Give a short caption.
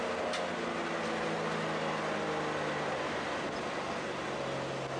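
Race car engine heard from inside the cockpit at speed, its pitch climbing and breaking off again and again as it accelerates, shifts and slows for corners.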